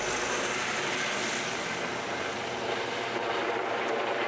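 Mercedes-Benz Sprinter ambulance driving past, with steady engine and tyre noise.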